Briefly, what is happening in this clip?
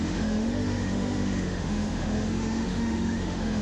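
ATV engine running continuously, its pitch rising and falling with the throttle as the quad climbs a rough dirt trail.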